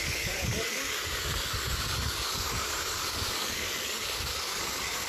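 Steady hiss of rushing water from a nearby waterfall, with irregular low rumbles underneath.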